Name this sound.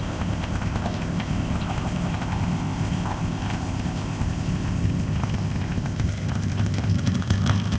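car engine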